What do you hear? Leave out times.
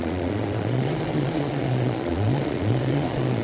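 Shallow mountain creek rushing steadily over stones.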